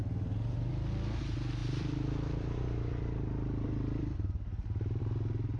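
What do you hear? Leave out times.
Off-road vehicle engine running under load as it is ridden over a rough, muddy track.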